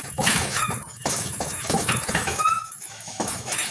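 Gloved punches landing on a hanging heavy punching bag in a quick, uneven run of thuds, the bag's hanging chain jingling. A short high squeal sounds near the end.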